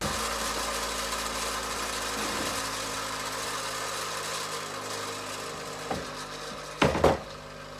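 A power tool starts suddenly about a third of half a second in and runs steadily, a hiss over a motor hum, as it cuts a length of steel bar. It eases off gradually, and two sharp metal knocks come near the end.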